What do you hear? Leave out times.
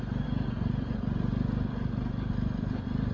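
Jawa 42 single-cylinder motorcycle engine running steadily under way.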